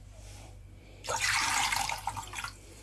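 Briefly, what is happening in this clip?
Cold water poured into a large ceramic bowl.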